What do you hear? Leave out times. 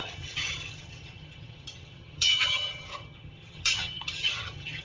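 Metal spatula clinking and scraping against a metal kadai while stirring a yogurt fish curry. There are several sharp ringing clinks.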